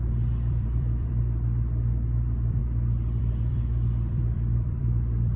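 Steady low hum of building ventilation, with the soft hiss of slow deep breaths about half a second in and again around three and a half seconds in.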